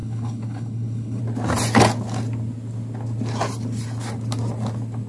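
A cardboard toy box being handled and turned over in the hands: faint scraping and rubbing of fingers on cardboard, with one sharp crackle about one and a half seconds in, over a steady low hum.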